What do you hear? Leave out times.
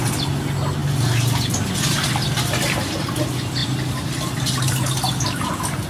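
Water splashing and dripping in a basin as river prawns are washed by hand and lifted out, with many small scattered splashes over a low steady hum.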